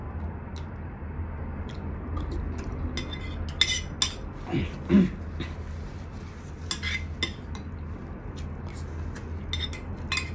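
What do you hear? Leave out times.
Metal cutlery clinking against dishware during a meal: scattered sharp clicks in two busy clusters, over a steady low hum.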